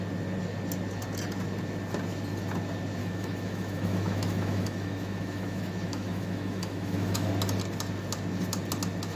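Screwdriver fastening screws into an ice machine's water pump bracket: irregular small metallic clicks and scrapes, over a steady low hum.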